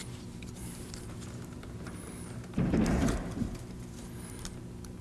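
Bundled PC power-supply cables rustling and scraping as hands gather and tie them at the back of a computer case, with one louder rustle about two and a half seconds in, over a faint steady hum.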